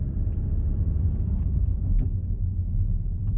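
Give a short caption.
Car driving along, heard from inside the cabin: a steady low rumble of engine and road noise, with a few light clicks.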